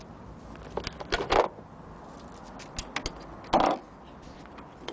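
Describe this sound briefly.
Handling noise.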